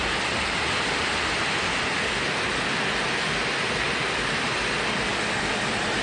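Heavy rain pouring down onto a street and shop awnings: a steady, dense hiss with no let-up.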